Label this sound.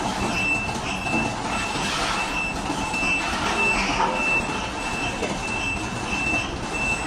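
reversing alarm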